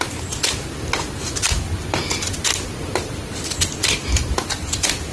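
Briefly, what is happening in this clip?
Blade cutting into wood.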